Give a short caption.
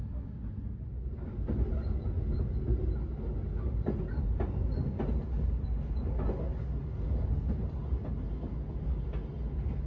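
Passenger train running along the track, heard from inside the carriage: a continuous rumble of wheels on rails.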